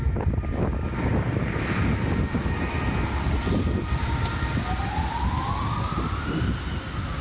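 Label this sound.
ambulance siren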